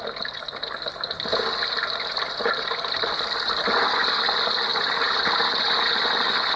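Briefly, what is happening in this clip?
Pieces of boiled chicken deep-frying in hot oil in a wok.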